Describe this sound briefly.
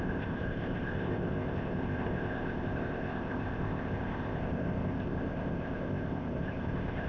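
Gearbox racing kart's engine heard onboard, running high in the revs with a steady note as the kart takes a corner.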